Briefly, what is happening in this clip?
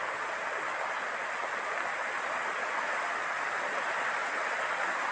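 Muddy floodwater rushing in a fast, churning current across flooded ground.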